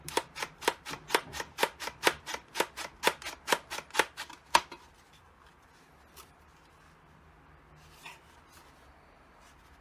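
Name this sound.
plastic part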